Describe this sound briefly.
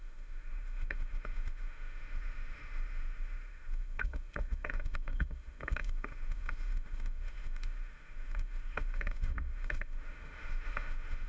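Mountain bike descending a dirt and gravel track, recorded from a helmet camera: steady wind rumble on the microphone and tyre hiss, with many sharp clacks as the bike rattles over bumps.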